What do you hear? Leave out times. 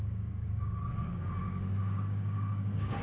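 A machine running with a steady low hum.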